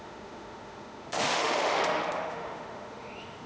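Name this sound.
rifle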